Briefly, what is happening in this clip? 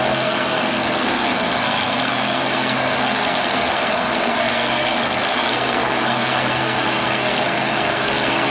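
Nitro drag-racing car's engine running at a steady idle.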